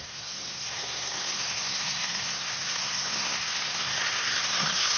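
Eggs and a slice of meat sizzling in oil in a frying pan, worked with a fork. The frying hiss swells about a second in and then holds steady.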